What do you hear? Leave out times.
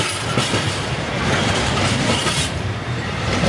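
Container freight wagons rolling past at speed, their steel wheels clattering over rail joints in a steady clickety-clack.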